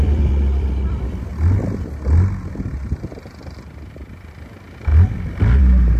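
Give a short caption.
Long-tail boat engine running with a steady low drone as the boat crosses open water.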